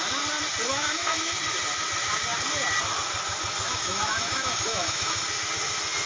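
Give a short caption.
Woodworking band saw running and cutting through timber, a steady motor hum with the hiss of the blade in the wood.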